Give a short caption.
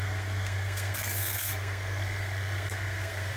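A steady low hum.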